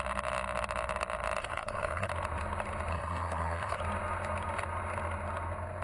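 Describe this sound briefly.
Motorcycle engine heard from a camera mounted on the bike, running with wind noise while riding.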